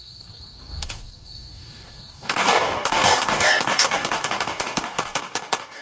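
A magazine dropped onto gravel lands with a single sharp clack about half a second in. Then a Glock 43X 9mm pistol fires a rapid string of about fifteen shots, roughly five a second, emptying a 15-round magazine.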